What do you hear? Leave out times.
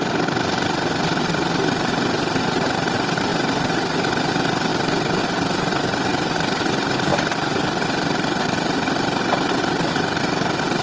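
Small belt-driven engine of a concrete mixer running steadily at an even speed.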